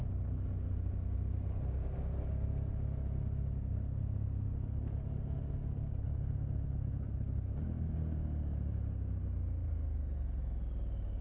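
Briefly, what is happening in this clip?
KTM 1290 Super Adventure S's V-twin engine running through hairpin bends.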